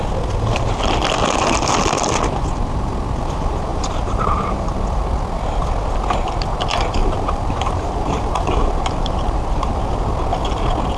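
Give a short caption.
Hands working on an e-bike's handlebar controls: scattered small clicks and rattles of parts being handled and fitted.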